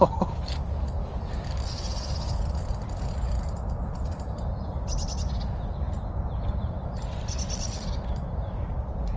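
Fixed-spool fishing reel's drag ticking in two short fast runs, about four and a half and seven and a half seconds in, as a hooked carp pulls line off, over a steady low rumble of wind on the microphone. A brief loud pitched sound comes right at the start.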